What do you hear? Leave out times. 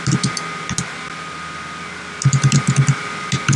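Typing on a computer keyboard: several quick bursts of key clicks separated by short pauses.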